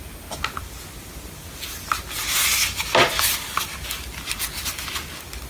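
White plastic 808 Shox BT on-ear headphones being handled: a short rustle, then one sharp plastic click about three seconds in, with a few faint ticks before and after.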